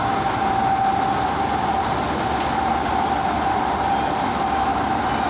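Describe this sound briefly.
Los Angeles Metro C Line light-rail car heard from inside while running at speed.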